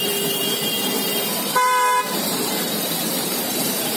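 A vehicle horn gives one short toot about two seconds in, over steady busy-street noise.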